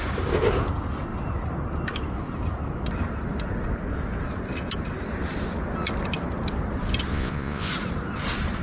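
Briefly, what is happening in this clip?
Small clicks and rustles of fishing tackle being handled as a two-hook flapper rig is baited with squid strip, over a steady low rumble of wind and water.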